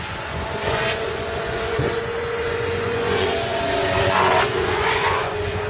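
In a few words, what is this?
RC plane motor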